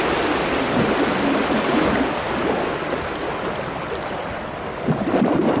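Steady rushing of sea surf and wind, easing a little over the seconds, with a few faint knocks about five seconds in.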